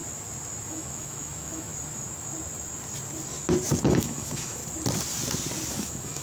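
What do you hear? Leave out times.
Handling noise as the shoe and camera are moved close.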